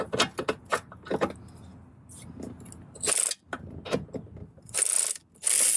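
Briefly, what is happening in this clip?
Irregular metallic clicks and clinks of a hand wrench working a small bolt loose in a car's engine bay.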